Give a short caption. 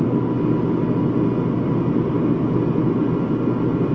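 BMC Pro 624 fire truck's diesel engine running at a steady speed close by, a constant, unchanging drone.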